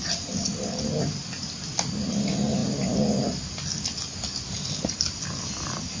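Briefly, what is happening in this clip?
Domestic cat growling low and repeatedly while eating a mouse.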